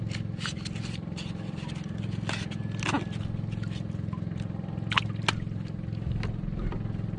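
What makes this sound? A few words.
paddle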